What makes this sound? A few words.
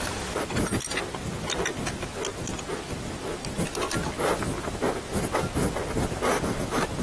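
handling noise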